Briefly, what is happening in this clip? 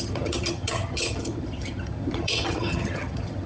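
Pull chain of a Hampton Bay Metairie 24-inch ceiling fan being handled.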